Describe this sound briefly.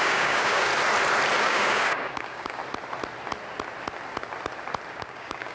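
Congregation applauding.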